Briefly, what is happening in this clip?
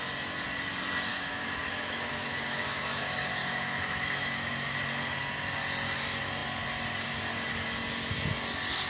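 Steady machinery drone with a thin high whine running through it.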